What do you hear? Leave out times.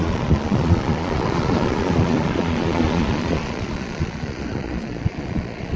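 Small surf breaking and washing up a sandy beach over lava rocks, with wind buffeting the phone microphone.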